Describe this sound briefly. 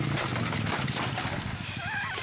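Small pit bike engine revving as it is ridden over dirt jumps.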